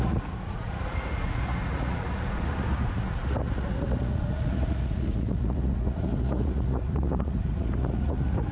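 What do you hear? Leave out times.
Wind buffeting the microphone of a moving action camera during a ride, with road traffic passing and a few brief louder swells.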